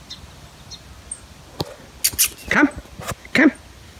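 A German Shepherd–Siberian Husky mix dog giving two short barks, a little under a second apart, in the second half. Faint bird chirps come before them.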